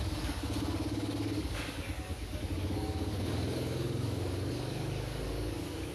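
A motor vehicle engine running with a fast, even throb, loudest early on and slowly easing off towards the end.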